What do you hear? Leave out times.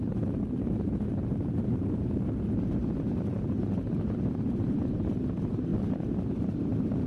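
Boeing 737-800's CFM56-7B jet engines at takeoff and climb thrust, heard inside the cabin behind the wing as a loud, steady low rumble as the aircraft lifts off and climbs.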